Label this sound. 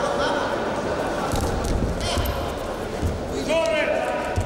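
wrestling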